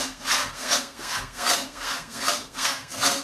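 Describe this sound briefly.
A hand saw cutting through a wooden log in a steady, even rhythm of back-and-forth strokes.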